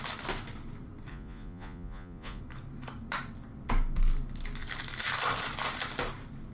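Hockey card pack wrappers being torn open and crinkled, in two bursts: one right at the start and a longer one about four seconds in, with scattered light clicks between.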